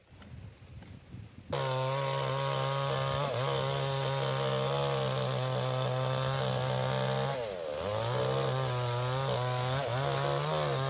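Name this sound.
chainsaw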